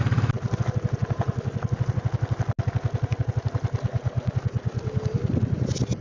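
An engine idling with a steady, rapid low beat of about ten pulses a second.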